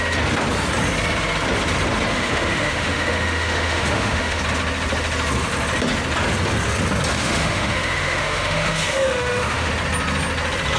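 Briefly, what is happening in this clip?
Split-body automated side-loader garbage truck running, with a thin steady whine through its engine drone, while its lift arm dumps a cart into the hopper.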